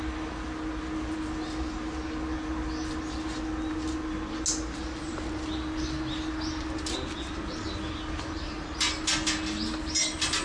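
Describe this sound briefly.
Outdoor city park ambience: a steady low rumble of distant traffic with a constant hum, small clicks of footsteps on stone and a few bird chirps.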